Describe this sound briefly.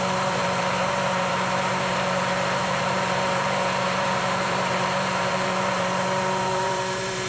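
Sherline mill spindle running steadily with a high whine, a 3/8 inch end mill in the chuck, milling the edge of a brass bar.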